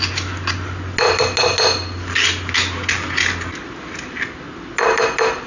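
A spoon scraping and clinking against a ceramic bowl while avocado flesh is scooped out of the skin. The clinks come in a quick cluster about half a second in, a few single ones after that, and another cluster near the end.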